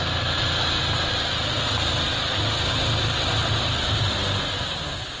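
Off-road buggy's engine running under load as it churns through deep mud, its low drone swelling and sagging with the throttle, with a steady high hiss above it.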